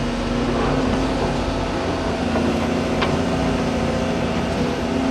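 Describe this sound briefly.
Volvo EC 300E excavator's diesel engine running steadily under hydraulic load as it dumps a bucket, swings and digs, its hum wavering a little in pitch.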